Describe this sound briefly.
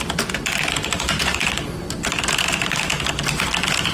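Logitech G Pro mechanical keyboard with tactile Romer-G switches being typed on: fast runs of key clicks broken by several short pauses.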